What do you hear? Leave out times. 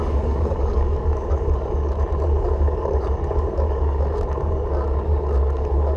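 Steady rush of wind on the microphone and road noise from a moving ride, with scattered light ticks and rattles.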